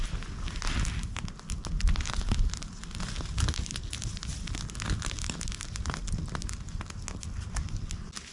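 Wood campfire crackling, with many sharp, irregular snaps.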